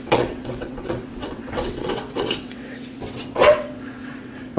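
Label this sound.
metal case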